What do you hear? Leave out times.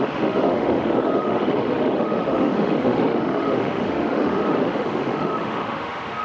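Jet aircraft noise at an airport.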